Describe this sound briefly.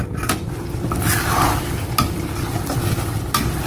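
A slotted metal spoon stirring prawns in thick sweet-and-sour sauce in a stainless steel kadai, scraping the pan with several sharp metal-on-metal clinks, over a light sizzle from the pan.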